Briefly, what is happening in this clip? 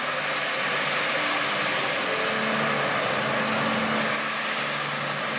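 Alpha Jet trainers' Larzac turbofan engines running at ground idle as the jets taxi on the ramp: a steady jet roar with a high turbine whine that slides slowly down in pitch.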